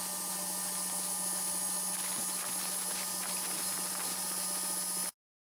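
Steady hum and fan hiss of a powered-on Ender 5 Pro 3D printer sitting idle, with a blank blue screen, while it flashes its firmware. A few faint ticks come through the hum, and the sound cuts off abruptly about five seconds in.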